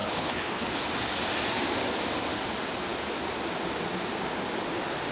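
Steady outdoor hiss with no distinct events.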